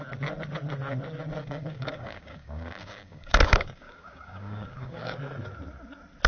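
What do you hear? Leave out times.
Muffled, low rumbling water noise picked up by an underwater camera inside its waterproof housing, broken by about five loud, sharp knocks.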